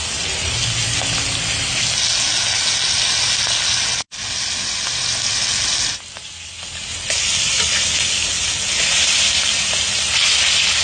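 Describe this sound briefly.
Flour-coated eel pieces deep-frying in hot oil in a wok, a steady sizzle that breaks off abruptly a few times.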